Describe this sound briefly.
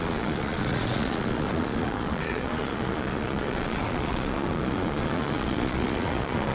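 Road traffic driving past close by.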